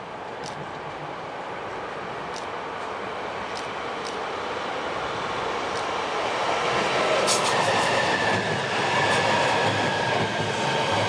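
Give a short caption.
SJ X55 (Bombardier Regina) electric train passing close by: it grows louder as it approaches, with wheel clicks over the rail joints and a high whine that slides slowly down in pitch.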